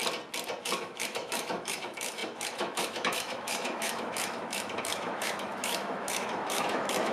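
Hand ratchet clicking steadily as it backs out a loosened brake caliper mounting bracket bolt, about four to five clicks a second.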